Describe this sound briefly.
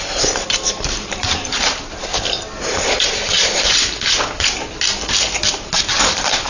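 Eating at a table: spoons scraping and tapping foil paper plates amid chewing, a quick run of small clicks and crinkles.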